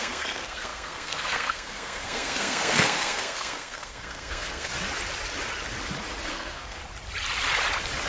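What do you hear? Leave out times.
Ocean surf: waves washing in and drawing back.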